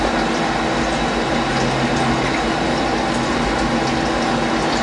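Steady hum and hiss from the idling CNC milling machine, with a few constant tones over an even rush.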